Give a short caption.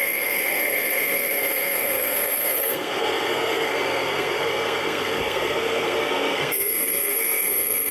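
A Tormach PCNC 1100 mill spindle spinning an acetal rod against a fixed turning tool, giving a steady scraping cutting noise over the spindle's high whine.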